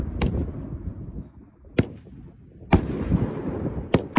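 A 'Don't Tread On Me' 16-shot colour-salute firework cake firing, its shells bursting in five sharp bangs at uneven intervals, the last two in quick succession near the end. Each bang is followed by a rolling echo.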